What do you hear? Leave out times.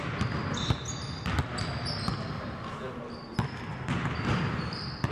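Several basketballs dribbled on a hardwood gym floor, with rapid overlapping bounces and short high sneaker squeaks as players cut between cones.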